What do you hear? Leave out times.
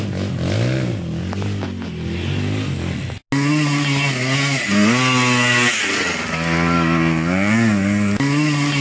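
Trail motorcycle engine revving hard and repeatedly.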